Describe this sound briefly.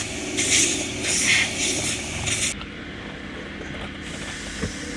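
Cloth and detailing brush scrubbing and wiping engine-bay plastics, in short irregular strokes with bursts of hiss.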